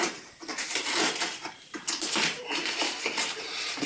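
Long cardboard shipping box being handled and turned: irregular knocks, taps and scrapes of cardboard and packing tape, the sharpest knock about a second in.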